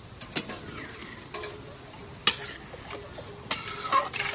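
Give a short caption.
Metal spatula clinking and scraping against a metal pan as food is stirred: an irregular scatter of light ticks and taps.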